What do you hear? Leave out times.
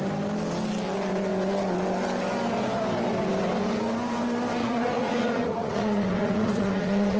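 Engines of several standard-class autocross cars racing together on a dirt track, rising and falling in pitch as the drivers accelerate and lift through the corners.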